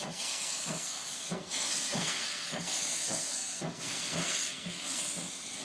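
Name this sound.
steam locomotive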